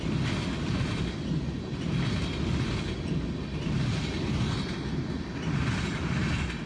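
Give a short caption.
Freight train of flatcars loaded with wind turbine blades rolling past.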